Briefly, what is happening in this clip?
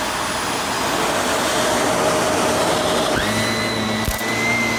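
Scattered clicks and knocks.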